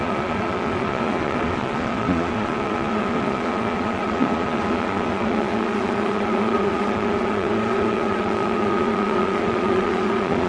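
Running noise heard inside a JR East 205-series electric train's motor car with externally ventilated MT61 traction motors, moving at a steady speed between stations. Several steady tones from the drive hold a constant pitch over the running noise. A few short knocks come about half a second, two and four seconds in.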